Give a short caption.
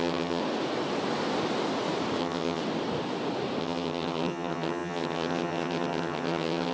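Ocean surf breaking and washing on the beach, heard as a steady, even rushing.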